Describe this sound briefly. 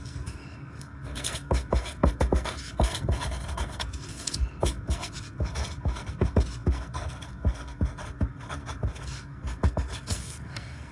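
Marker writing on a sheet of loose-leaf notebook paper: quick scratchy strokes coming in bursts, with short pauses between them.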